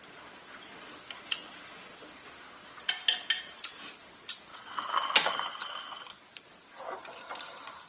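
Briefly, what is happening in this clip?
Eating at a table: a fork clinking and scraping on ceramic plates in short sharp clicks scattered throughout, with wet chewing and mouth sounds in between.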